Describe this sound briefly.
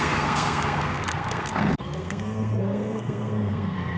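Diesel semi-truck engines at full throttle on a drag run.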